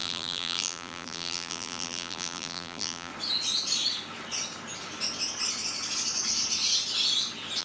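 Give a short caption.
Black-headed siskins twittering and fluttering at a small tabletop waterfall fountain.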